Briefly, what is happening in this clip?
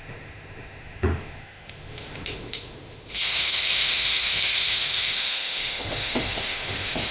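Chopped onions sizzling loudly in hot oil in a kadai.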